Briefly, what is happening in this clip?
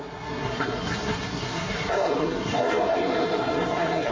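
Canadian Pacific Holiday Train passing at speed: a constant rumble and rattle of the cars on the rails, with three long blasts of the locomotive's air horn, the last one the longest.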